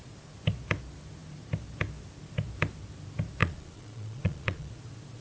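Single keys on a Satisfaction 75 custom keyboard with Everglide Aqua King V3 linear switches, pressed one at a time. About five presses are heard, each as a bottom-out clack followed a quarter second later by the return clack.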